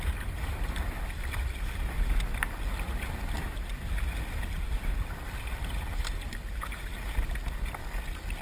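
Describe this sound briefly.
Paddle blades dipping and splashing as a tandem kayak is paddled, with water sloshing against the hull over a steady low wind rumble on the microphone.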